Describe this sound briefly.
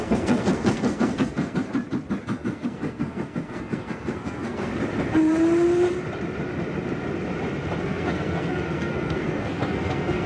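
LMS Princess Royal class Pacific steam locomotive Princess Elizabeth working a train away, its exhaust beating in a fast, even rhythm.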